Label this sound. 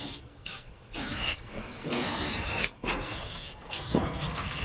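spray can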